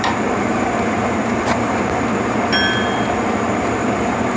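A few light metallic clicks and a brief high ping as a tool and the valve inspection cap are handled on a Suzuki 125cc dirtbike's cylinder head, over a steady background hiss.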